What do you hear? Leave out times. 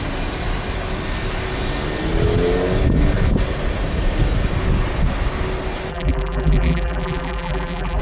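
Jet engines of an Icelandair Boeing 757-200 running with a steady rumble and a thin high whine as the airliner lines up and rolls along the runway.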